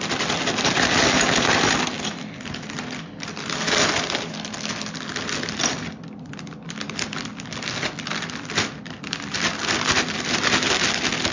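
Clear plastic bag of Lego bricks crinkling as it is shaken, the loose pieces rattling and clicking against each other inside, in several bursts with short pauses: bricks jammed in the bag's opening being shaken loose.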